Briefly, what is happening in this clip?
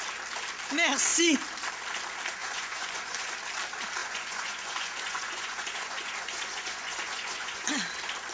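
Audience applauding steadily without a break.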